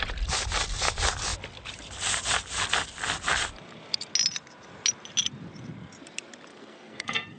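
Rusty anchor chain being worked by hand: a run of rough scraping strokes for the first few seconds, then quieter handling with scattered metallic clinks of the links.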